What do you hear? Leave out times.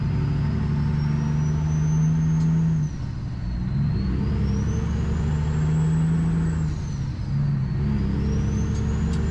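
2008 Kenworth W900L diesel tractor pulling a loaded trailer, heard from the cab as it accelerates up through the gears. The engine note climbs and drops back at each of several upshifts, and a high turbo whistle rises with each gear and falls away at each shift.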